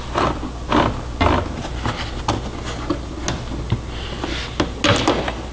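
Light clicks and taps of plastic trim clips and trim panel being worked loose on a motorcycle, about two a second, with a few sharper, louder clicks near the end.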